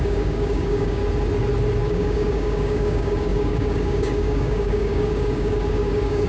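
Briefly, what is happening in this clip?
Siemens Desiro RUS (ES2G Lastochka) electric train running, with a steady rumble of wheels on rail under an electrical whine.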